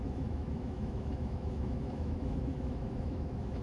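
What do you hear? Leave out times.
Steady engine and road rumble heard inside a vehicle's cab while cruising on a motorway, with a few faint rushing swells.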